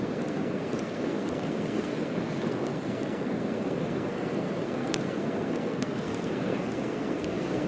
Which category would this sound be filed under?
Soundscapes > Nature